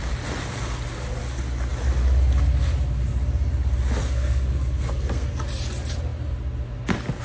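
Steady low rumble, with faint rustling of bubble wrap and packaging as a cardboard box is unpacked, and a sharp knock about six and a half seconds in as a padded case is set down on the box.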